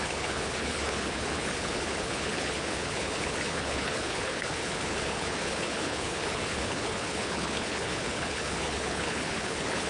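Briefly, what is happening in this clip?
Heavy rain falling steadily on foliage and a wet tabletop, an even hiss with no letup.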